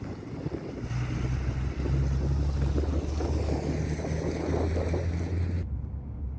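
Strong wind buffeting a phone microphone with a deep, steady rumble. About five and a half seconds in it cuts abruptly to a duller, quieter rumble.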